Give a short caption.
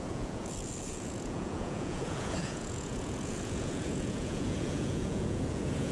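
Rough sea surf breaking on the rocks, a continuous loud rushing roar heavy in the low end.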